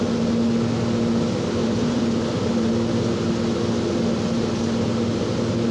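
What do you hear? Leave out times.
Steady mechanical hum and hiss with a low droning tone that drops out briefly now and then.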